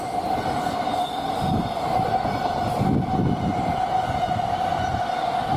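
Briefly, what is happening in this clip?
A JR Freight EF210 electric locomotive hauling a long container freight train passes at speed.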